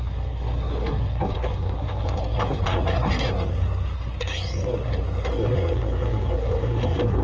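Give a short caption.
JCB Xpert backhoe loader's diesel engine running steadily.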